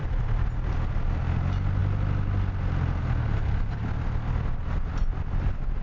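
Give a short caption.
Tractor engines running close by.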